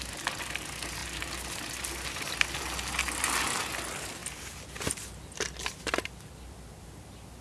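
Outdoor location sound: a steady low rumble with scattered clicks and taps, and a few sharper clicks about five to six seconds in.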